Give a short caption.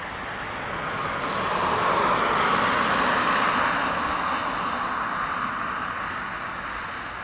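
Jet airliner engines: a steady rumble that slowly fades.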